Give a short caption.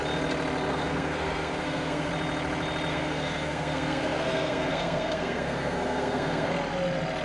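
Excavator's diesel engine running steadily while its hydraulics swing the boom with a slung load.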